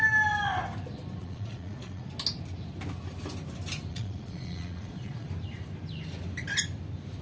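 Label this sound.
rooster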